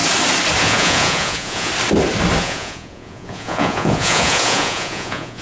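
Plastic wrapping crinkling and rustling as it is pulled off a countertop oven, with a single sharp knock about one and a half seconds in.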